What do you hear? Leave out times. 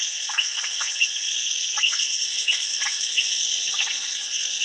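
Night chorus of insects and frogs: a steady high-pitched trilling.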